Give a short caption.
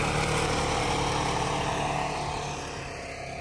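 Polaris side-by-side UTV on rubber snow tracks driving past uphill, its engine running steadily under load.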